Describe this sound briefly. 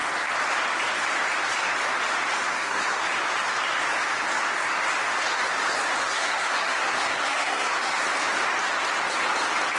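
A church congregation applauding steadily: many hands clapping together.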